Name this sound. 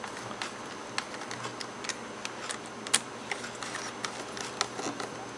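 hand tool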